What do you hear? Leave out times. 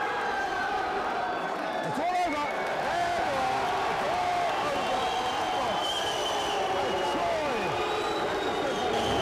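Boxing crowd shouting and cheering, many voices at once in a continuous din.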